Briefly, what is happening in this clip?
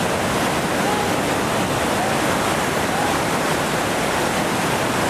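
Steady rush of a big whitewater rapid at high water.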